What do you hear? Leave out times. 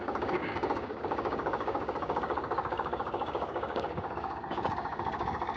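Eicher 485 tractor's three-cylinder diesel engine running steadily as it drives slowly over ploughed soil.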